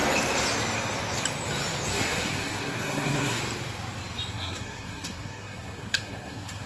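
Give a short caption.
A road vehicle passing nearby.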